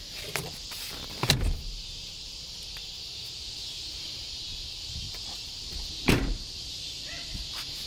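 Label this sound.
car door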